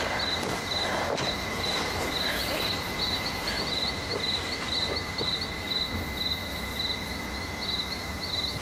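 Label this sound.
cricket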